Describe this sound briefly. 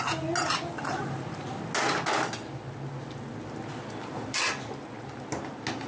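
Metal cookware clanking.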